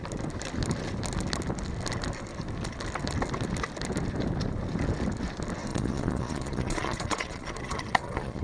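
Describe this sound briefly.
Mountain bike riding downhill over a twisting dirt singletrack, heard through a camera mounted on its frame: a continuous low rumble of tyres on dirt and a rattling frame.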